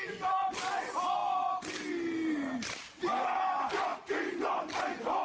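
A group of men performing a Māori haka: loud chanting and shouting in unison, in short phrases.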